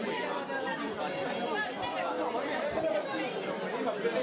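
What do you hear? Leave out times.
Crowd chatter.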